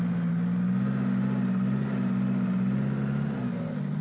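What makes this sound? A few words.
car engine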